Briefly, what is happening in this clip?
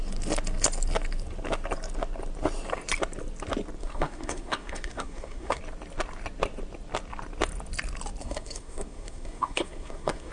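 Close-miked eating of raw shrimp topped with fish roe: biting and chewing, with the crackle of shells being peeled by hand.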